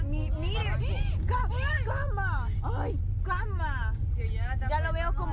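People talking over the steady low rumble of a microbus driving on a dirt road, heard from inside the cab.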